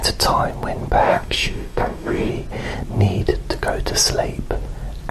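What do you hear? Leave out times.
A person whispering in soft phrases broken by short pauses, with strong hissing on the s sounds.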